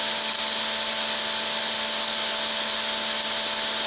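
A steady background hum with hiss, holding one level throughout, with a few constant tones in it and no other events.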